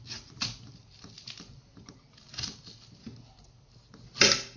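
Kitchen knife slicing through a thin-rinded watermelon on a plate: a series of short crisp clicks and crunches, with one much louder sharp crack near the end.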